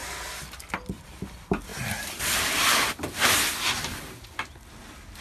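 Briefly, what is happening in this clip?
Rustling and scraping of someone moving through wooden boards and dry debris.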